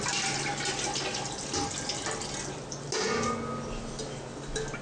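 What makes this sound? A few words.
pouring water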